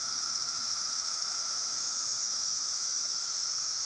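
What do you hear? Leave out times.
Cicadas singing: a continuous, shrill, high-pitched buzz that holds steady.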